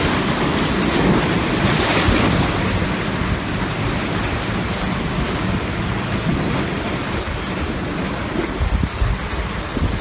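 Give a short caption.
Sea surf washing and breaking against the rocks of a stone jetty.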